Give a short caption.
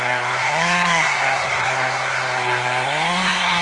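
Two-stroke chainsaw cutting through a tree trunk.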